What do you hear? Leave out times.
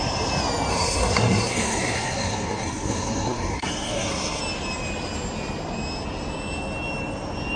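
Electric ducted fan of a radio-controlled F-5E model jet, a 64 mm fan, whining as it flies.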